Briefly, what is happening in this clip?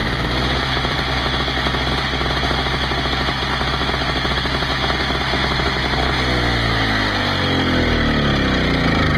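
Craftsman 5 hp two-stroke snowblower engine running on full choke just after being started, on a test run after a fuel-system repair.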